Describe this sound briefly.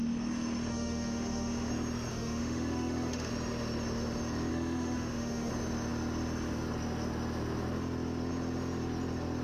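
ATV engine running steadily under way.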